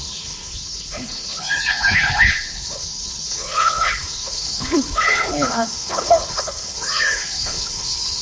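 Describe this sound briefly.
Cicadas droning steadily in the shrine's trees. Over them, a small child's high voice chatters and calls.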